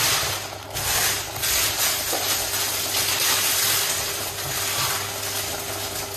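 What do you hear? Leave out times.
Stir-fry vegetables sizzling and crackling in a stainless steel pan on the hob, a steady hiss with irregular pops, over a steady low hum.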